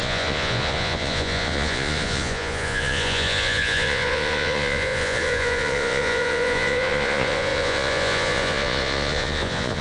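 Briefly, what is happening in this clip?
Electric go-kart motor whining on the move, its pitch rising and falling with the kart's speed, over a steady low rumble.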